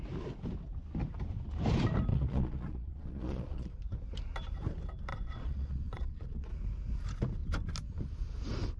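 Aluminium oar shaft sections clinking and knocking as they are handled and slotted together, with a cluster of sharp metallic clicks between about three and a half and seven and a half seconds in.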